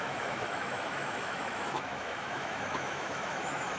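Steady rushing background noise with no speech, with faint thin high tones in the second half.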